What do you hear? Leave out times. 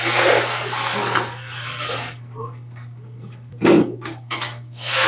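Handling noises at a worktable: several short knocks and rustles.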